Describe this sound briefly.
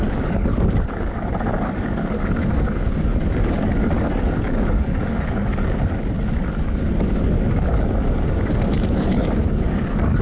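A vehicle engine running steadily while under way.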